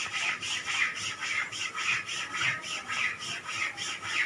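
A hand rubbing briskly back and forth over a cloth sheet on a person's lower back, a rhythmic swish of palm on fabric at about four to five strokes a second. This is the neurotherapy friction rub ('ghisai') over the L3–L5 lumbar spine.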